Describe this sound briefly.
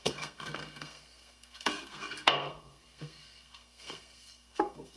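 Boards of an old wooden birdhouse being handled and worked apart on a wooden workbench: an irregular series of wood knocks, clacks and short scraping sounds with pauses between them.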